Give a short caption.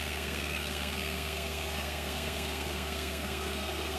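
Sonalika 750 tractor's diesel engine running hard at a steady pitch under heavy load while pulling a weighted disc harrow through soil.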